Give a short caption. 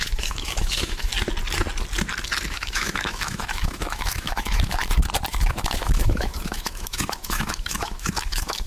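Dog chewing raw food and vegetables, a dense run of wet lip-smacking and chewing clicks, each mouthful of vegetable smacked over and over.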